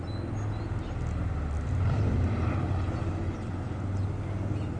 standing on a roof of abandoned house and listening to soundscape